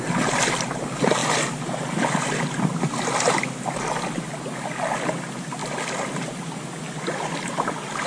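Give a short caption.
Shallow saltwater lapping and splashing, with wind on the microphone.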